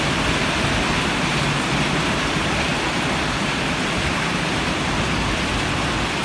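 Steady rain falling, an even hiss with no change in level.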